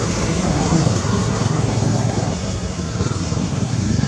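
A motor vehicle's engine running steadily nearby, a low even drone with a fine rapid pulse.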